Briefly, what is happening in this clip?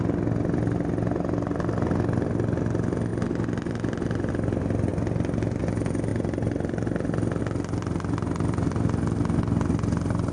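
Helicopter approaching to land.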